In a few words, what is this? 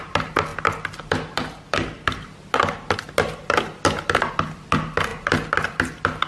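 spoon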